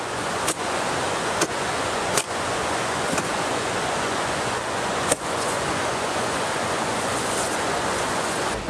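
Small axe striking the branches of a tree: about six sharp chops at uneven intervals, the last one more than halfway through, over a steady rushing noise.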